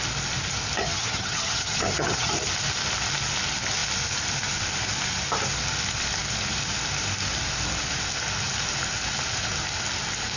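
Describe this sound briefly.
Chopped onions sautéing in hot oil in a non-stick pan, sizzling steadily as they soften.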